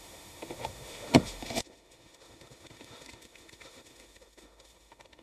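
Screwdriver and hands refitting the screen screws in a car dashboard: a few sharp clicks and taps on hard plastic, the loudest about one and a half seconds in. The background hiss then stops abruptly, leaving faint scattered ticks.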